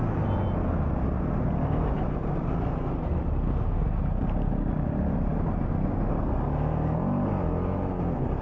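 TVS Apache RR 310's single-cylinder engine pulling away and riding at low speed over a rough road, with steady road and wind noise. Near the end the engine pitch rises as it accelerates.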